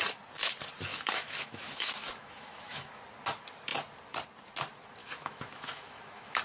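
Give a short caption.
Glossy pink slime being pressed and stretched by hand, giving sharp pops and clicks, some single and some in quick runs of several.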